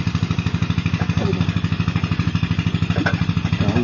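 An engine running steadily with a fast, even chugging pulse, and a single sharp click about three seconds in.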